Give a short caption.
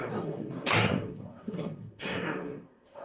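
Table football (foosball) table in play: a series of hard knocks and bangs at irregular intervals as the ball and players' rods strike, each with a brief ring after it.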